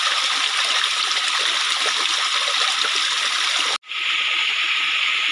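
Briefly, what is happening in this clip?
Shallow rocky stream running and trickling over stones, a steady rush of water.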